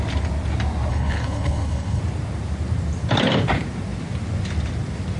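Scissors cutting down the corners of a paperboard milk carton: faint snipping and crinkling, with one short, louder crackle of carton about three seconds in.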